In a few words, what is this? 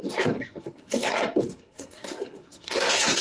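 knife cutting cardboard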